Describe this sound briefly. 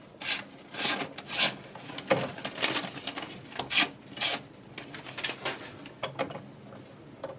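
Sheets of paper rustling in irregular bursts as they are handled and sliced with a freshly sharpened knife blade, a paper-cutting test of the edge.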